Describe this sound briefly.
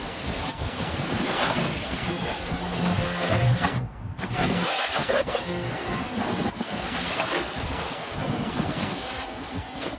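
Pressure washer spraying water onto a car's paint, rinsing off the foam.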